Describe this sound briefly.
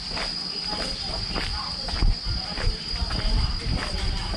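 Footsteps walking on a packed-earth and concrete path: irregular soft thuds.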